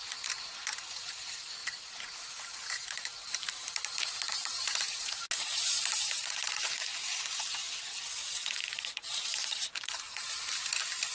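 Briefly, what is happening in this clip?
HO scale model train running on the track: a thin, hissy rolling noise with many small clicks from the wheels on the rails. After a short break, the rolling sound of a locomotive grows steadily louder as it comes right up close.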